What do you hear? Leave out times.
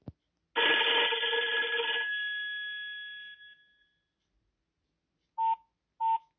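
Xiaomi Bluetooth speaker playing a ringtone-like phone sound: three short beeps.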